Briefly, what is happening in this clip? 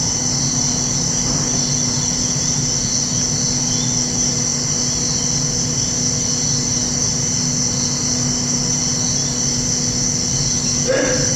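Crickets chirring steadily in a high, finely pulsing drone, over a low steady hum. A few soft knocks stand out.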